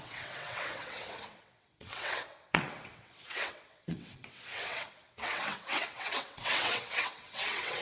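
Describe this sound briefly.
Pointed steel mason's trowel scraping and smoothing wet tile adhesive over fiberglass mesh, pressing the mesh into the adhesive.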